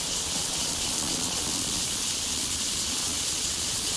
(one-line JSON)
{"title": "月眉國小, Guanshan Township - Cicadas sound", "date": "2014-09-07 09:56:00", "description": "Cicadas sound, Traffic Sound, In elementary school, Very hot weather\nZoom H2n MS+ XY", "latitude": "23.01", "longitude": "121.15", "altitude": "209", "timezone": "Asia/Taipei"}